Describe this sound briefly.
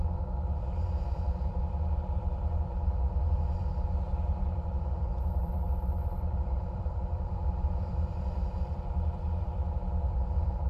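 Catamaran cruiser's engines running steadily under way, a constant low drone with an even hum that does not change.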